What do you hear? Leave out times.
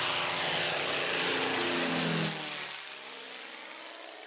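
P-51 Mustang's V-12 piston engine and propeller making a loud low pass overhead.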